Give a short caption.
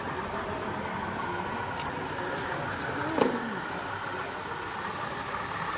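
Steady murmur of many visitors talking in a busy exhibition hall.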